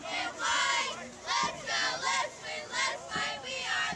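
Squad of cheerleaders chanting a cheer in unison, a string of high-pitched shouted syllables in an even rhythm.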